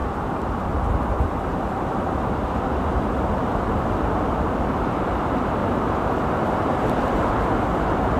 Soundscapes > Urban
Tokyo Steet at night
Nihombashikoamicho in Tokyo, Japan at night. 9/1/25
ambience, city, nighttime